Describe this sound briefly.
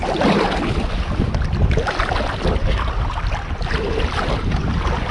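Wind buffeting the microphone in a steady low rumble, with water splashing irregularly from kayak paddle strokes.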